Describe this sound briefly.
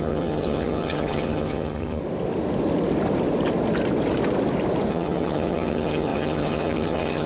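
Steady rushing of water from the dam's spillway tailwaters, a loud even roar with no pauses.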